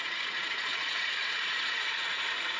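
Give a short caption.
LokSound decoder in a LifeLike E8 model locomotive playing a dual EMD 567 diesel sound file through the model's speaker, the engines revving up as the throttle is opened.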